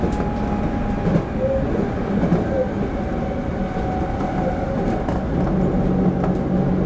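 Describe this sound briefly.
Running noise of a Toei 5300-series subway train heard inside the passenger car: a steady rumble of wheels on rails with a steady whine, and occasional sharp clicks from the track.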